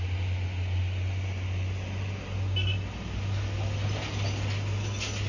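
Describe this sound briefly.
Heavy diesel truck engines pulling under load up a steep grade: a steady low drone whose pitch shifts now and then, with a few brief sharp hisses or clicks.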